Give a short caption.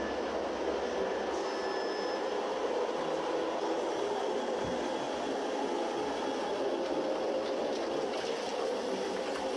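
Steady din of tyre-factory machinery, an even noisy drone with a few faint steady tones over it.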